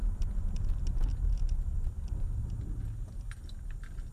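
Steady low rumble of a car driving on a wet, slushy road, heard from inside the cabin, with scattered light clicks and rattles.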